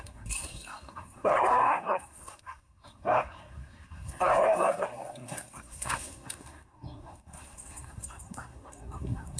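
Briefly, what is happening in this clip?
Dogs barking during rough play.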